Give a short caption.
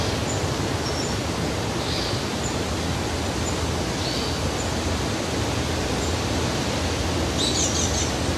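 Steady rushing of wind through forest trees, with songbirds chirping over it.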